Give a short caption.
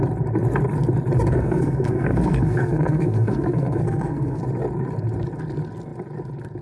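Time ADHX gravel bike ridden on a dirt and gravel trail, heard from a camera mounted on the bike: a steady rumble of wind and tyres rolling over gravel, with scattered small clicks.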